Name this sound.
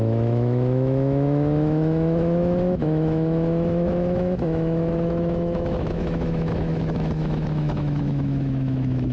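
motorcycle engine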